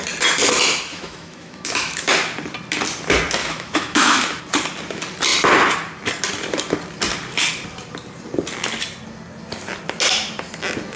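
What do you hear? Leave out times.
Cowboy boots stomping on and grinding the crushed remains of model train houses.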